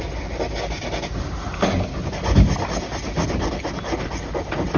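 Black marker scratching faintly on paper in short strokes, colouring in the pupils of a drawn cat's eyes.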